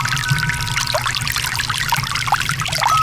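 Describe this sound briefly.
Water trickling and splashing steadily into a swimming pool from its stacked-rock waterfall. A thin steady tone comes and goes behind it.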